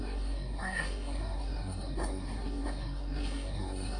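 Two-week-old puppies whimpering and squeaking in short, high calls, the clearest about a second in, with a steady low hum underneath.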